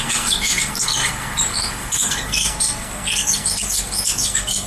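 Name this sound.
bird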